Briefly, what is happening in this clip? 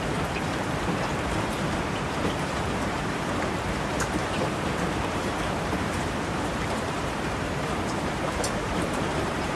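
Steady rain falling, with scattered drop ticks.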